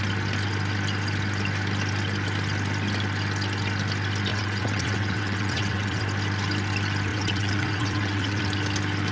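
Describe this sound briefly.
Aquarium air stone bubbling steadily, a continuous fizzing stream of small bubbles.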